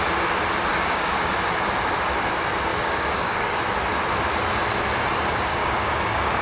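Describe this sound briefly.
A TUI Boeing 737-800's CFM56 turbofans running steadily at low power as the airliner taxis slowly: a continuous jet rumble with a thin, steady high whine.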